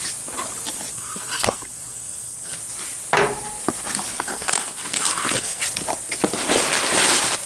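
Cardboard shipping box being opened by hand: the taped flaps are pried and pulled apart with a few sharp cardboard snaps and small scrapes, then a longer rustle of cardboard near the end.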